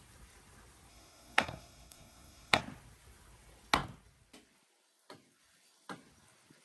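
Campfire popping: three loud, sharp cracks about a second apart, then fainter pops that keep coming roughly once a second.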